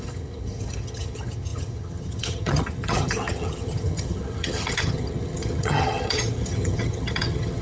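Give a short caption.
Scattered light metallic clicks and clinks from the motorcycle's rear wheel, axle and O-ring drive chain as the wheel is pushed and worked by hand to move it forward.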